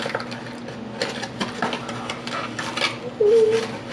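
A cardboard burger box being opened and a paper burger wrapper handled: scattered crinkles, rustles and small clicks. A short hummed voice sound comes about three and a half seconds in.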